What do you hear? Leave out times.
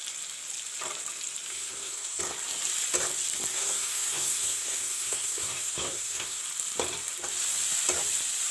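Green peas, onions and tomatoes sizzling in hot oil in a metal wok, with a metal spatula stirring and scraping against the pan in short, irregular strokes over a steady hiss.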